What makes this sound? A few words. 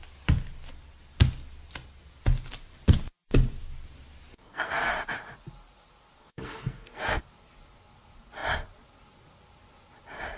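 woman's breathing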